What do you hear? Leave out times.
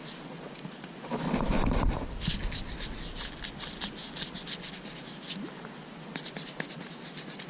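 Close-up handling noise of hands working a spinnerbait and a squeeze bottle: soft rubbing and scratching with small clicks.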